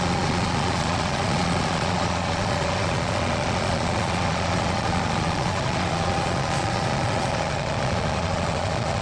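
Classic Vespa scooter's engine idling steadily.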